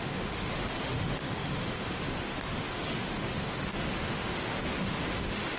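Heavy rain falling steadily, with scattered sharp drops ticking close by and a low rumble swelling underneath.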